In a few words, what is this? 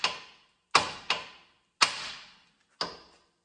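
hammer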